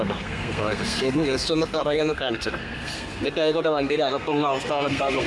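A man talking, narrating steadily with short pauses.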